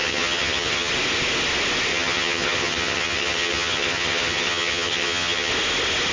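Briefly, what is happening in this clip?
Racing go-kart's small engine running at speed, heard from on board the kart, very loud and steady with a strong hiss of wind and noise over it.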